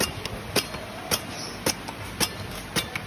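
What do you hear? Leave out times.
Husk sheaths being peeled and torn off a freshly cut bamboo shoot by hand: a run of irregular crackling, tearing and snapping.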